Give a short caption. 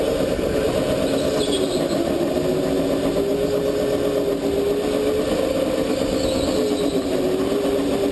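Go-kart motor running hard, heard from the kart itself, over continuous laps.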